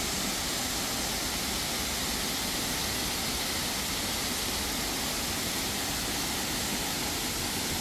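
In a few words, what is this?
waterfall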